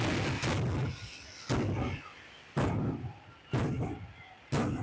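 Aerial firework shells bursting overhead: a string of loud bangs about a second apart, each trailing off in a fading rumble, thickest in the first second.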